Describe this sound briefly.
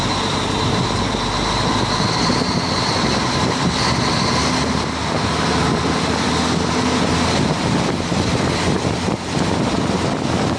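Vintage open-cab fire truck's engine running as it drives through town, with road noise.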